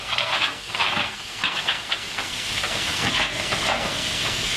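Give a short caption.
Steady hiss of steam from a coal-fired South African Class 26 steam locomotive in steam, with frequent scrapes and clatter of a fireman's shovel working coal and firing the firebox.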